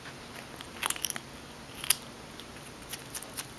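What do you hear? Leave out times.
Skunk chewing food, a series of short crunches and clicks.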